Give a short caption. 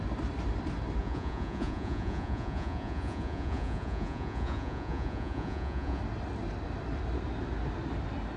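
Freight train cars, tank cars and boxcars, rolling over a stone railroad viaduct: a steady rumble of steel wheels on rail.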